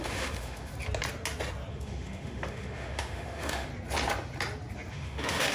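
Puppies playing on concrete: scattered light clicks and taps, then a short burst of scuffling noise near the end.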